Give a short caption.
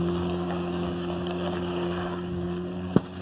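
Honda Ridgeline's V6 engine pulling the pickup up a steep dirt hill.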